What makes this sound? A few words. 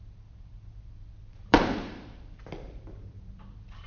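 barbell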